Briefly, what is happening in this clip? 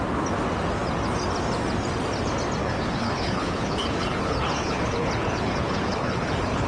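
Distant helicopter in flight: a steady rumbling drone of rotor and engine.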